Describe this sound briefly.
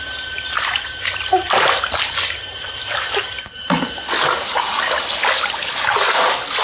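Water trickling and splashing in short, scattered bursts.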